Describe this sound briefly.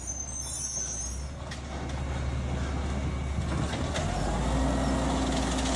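Automated side-loader garbage truck running.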